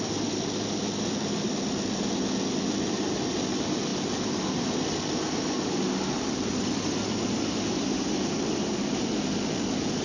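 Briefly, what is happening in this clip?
Trieste–Opicina tram on its cable-hauled funicular section, approaching and passing slowly at close range. It makes a loud, steady mechanical whirring hum with a few held tones, and the level stays even the whole time.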